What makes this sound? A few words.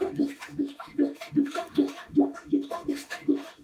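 drain gurgle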